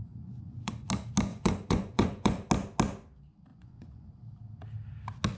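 Claw hammer driving the nails of a blue plastic electrical box into a wooden stud: a quick run of about ten sharp strikes, about four a second, then a pause and a second run starting near the end.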